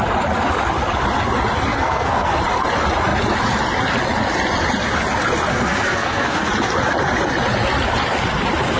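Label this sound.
stream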